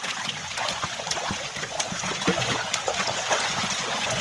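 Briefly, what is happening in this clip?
Many fish thrashing in the shallow water of a net that has been drawn in, making a continuous patter of small splashes.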